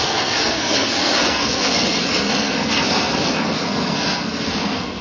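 Jet engines of a Delta Airbus A321 climbing out overhead: steady, loud jet noise with a thin high whine, easing slightly near the end.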